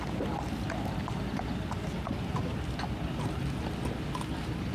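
Hoofbeats of a Dutch Warmblood gelding moving over sand arena footing, sharp ticks about three a second.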